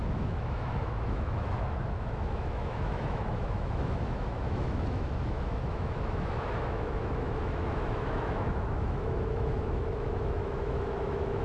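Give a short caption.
Jeep Renegade driving on paved road: a steady rumble of road noise.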